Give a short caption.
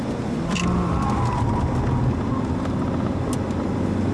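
Inside the cabin of an Audi A4 2.0 TDI 170 hp driven hard on a race track: the four-cylinder turbodiesel pulls through the gears, its pitch rising slowly and dropping at each change, over steady road and wind noise. A few sharp clicks come through.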